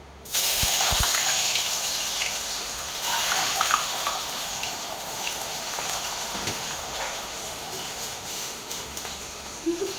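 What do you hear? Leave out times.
A batch of chip slices sizzling in hot oil.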